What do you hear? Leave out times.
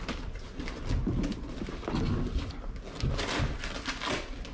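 Gift wrapping rustling and crinkling in irregular spurts as a present is pulled at and unwrapped.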